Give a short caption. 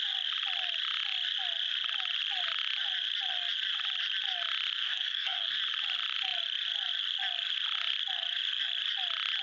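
Ornate narrow-mouthed frog (Microhyla ornata) calling.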